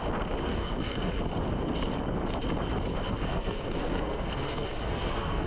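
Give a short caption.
Wind rushing over the microphone and gravel bike tyres rumbling on a dirt forest road, a steady loud noise while riding.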